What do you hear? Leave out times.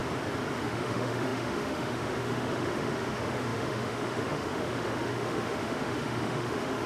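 Shop machinery running: a steady electric-motor hum under a loud rushing whoosh.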